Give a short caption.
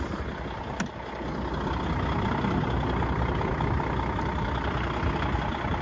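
DAF XF105 truck's 12.9-litre PACCAR MX straight-six diesel idling steadily.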